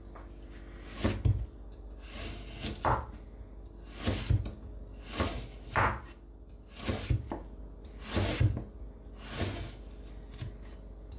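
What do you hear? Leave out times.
Tojiro nakiri knife slicing a raw carrot into thin rounds.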